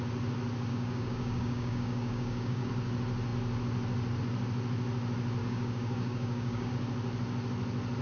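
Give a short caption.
Steady low hum with no change in pitch or level.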